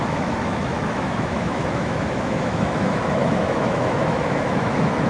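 Shallow river flowing over rocks: a steady rush of water that cuts off abruptly at the end.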